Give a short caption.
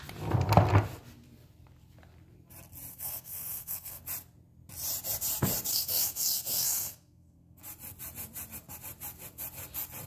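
The bristle tip of a grout colour-sealer applicator bottle is scrubbed quickly back and forth along the grout lines of a ceramic tile floor.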